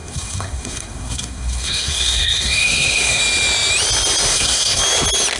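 Cordless drill whining as it bores a hole through the side of a water-filled metal saucepan. It starts about one and a half seconds in, rises in pitch in steps, then stops abruptly near the end, over water splashing from a garden hose into the pot.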